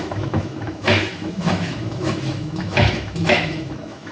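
Knife cutting vegetables on a cutting board: irregular knocks, about one a second, the first the loudest.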